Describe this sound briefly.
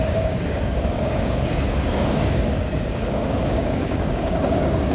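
A freight train of autorack cars rolling past at close range. The wheels on the rail make a loud, steady rumble with a constant tone running through it and scattered clicks and clanks.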